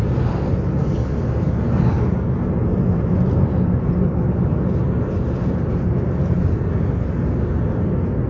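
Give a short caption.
Steady engine and road noise inside a moving car's cabin.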